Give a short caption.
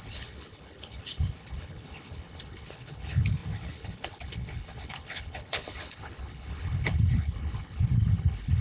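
A steady, high-pitched chorus of insects calling from the waterside vegetation. A few low rumbles and scattered clicks are heard over it.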